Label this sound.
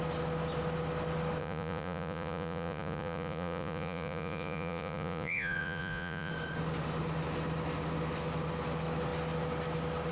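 diesel train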